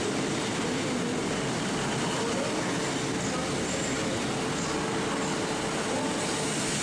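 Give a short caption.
Northern multiple-unit passenger train running past along a station platform: a steady rumble of wheels on rails, with a steady whine held through.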